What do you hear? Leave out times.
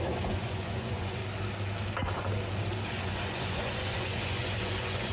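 Spiced onion masala sizzling in oil in a steel kadai as yogurt is poured in.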